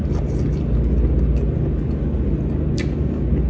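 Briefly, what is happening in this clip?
A few short mouth clicks and lip smacks of someone eating boiled okra, over a steady low hum.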